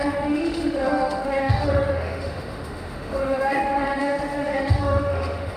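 Speech: a voice giving spoken cues, with a dull low thump about two seconds in and another about five seconds in.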